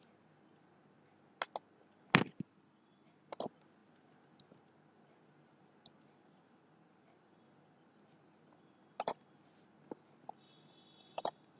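Computer mouse clicks and keyboard key presses: about a dozen short, sharp clicks, singly and in quick pairs, the loudest about two seconds in.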